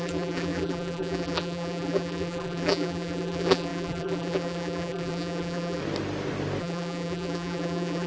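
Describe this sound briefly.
Pieces of baked clay pot lid being bitten and chewed.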